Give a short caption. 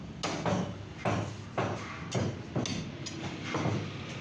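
A heavy meat cleaver chopping through a leg of goat meat on a wooden tree-trunk chopping block.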